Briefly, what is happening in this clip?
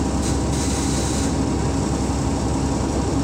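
Upper-deck cabin noise of a New World First Bus double-decker (fleet no. 6017) on the move: a steady rumble of engine and road.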